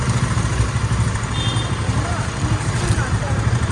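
Street traffic: a steady low engine rumble from vehicles idling and passing, with faint voices mixed in.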